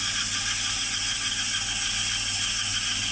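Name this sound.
bandsaw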